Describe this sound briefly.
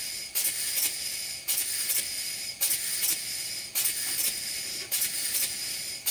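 Cotswold Heritage Vulcan model beam engine running slowly on compressed air.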